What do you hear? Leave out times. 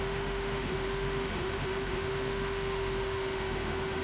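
2007 Dodge Grand Caravan's V6 engine idling rough with an intermittent misfire, which is traced to a spark plug wire arcing through a damaged boot. A strong steady whine runs over the idle, wavering briefly a few times.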